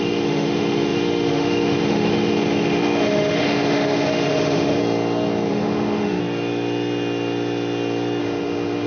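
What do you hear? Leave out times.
Commercial walk-behind lawn mower engine running steadily at mowing speed.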